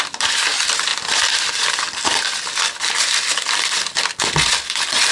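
Small paper envelopes rustling and crinkling as hands rummage through a bowl of them, a continuous crisp rustle with many small clicks.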